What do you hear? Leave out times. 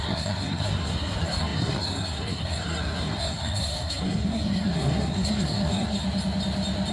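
Freight train's diesel locomotives running past at a level crossing.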